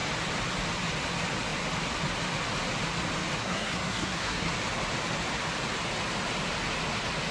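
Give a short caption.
A loud, steady rushing noise with no distinct events.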